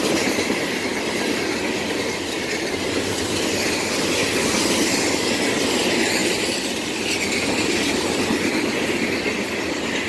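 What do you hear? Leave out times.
Freight cars of a Florida East Coast Railway rock train rolling past close by.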